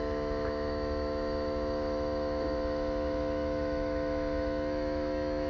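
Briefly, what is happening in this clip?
Electric power trim/tilt pump of an Evinrude 90 HP V4 outboard running steadily as the motor is tilted down into the water.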